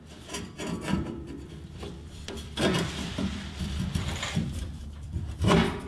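Irregular metal scraping and rubbing as a rear leaf spring is worked into place under a pickup and pushed past the exhaust tailpipe, with a louder burst about five and a half seconds in.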